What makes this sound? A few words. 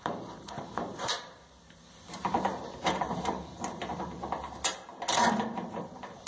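ratchet wrench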